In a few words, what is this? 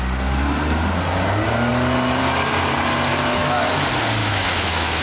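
motorboat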